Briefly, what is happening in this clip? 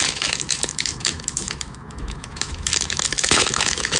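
Foil trading-card pack wrapper being torn open and crumpled by hand.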